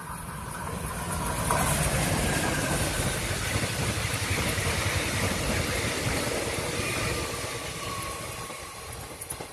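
Locomotive-hauled Mugunghwa-ho passenger train passing close by: the rumble of the engine and wheels on the rails builds over the first two seconds, stays loud for several seconds as the coaches go past, then fades as the train moves away.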